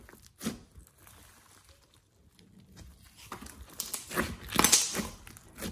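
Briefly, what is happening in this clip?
Glossy slime being squeezed and kneaded by hand, with crackling, squelching pops as trapped air is pressed out.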